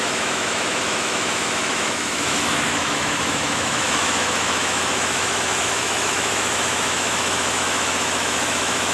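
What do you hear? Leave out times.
Computerized embroidery machine running: a continuous mechanical clatter and hum.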